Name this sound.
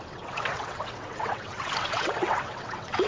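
waves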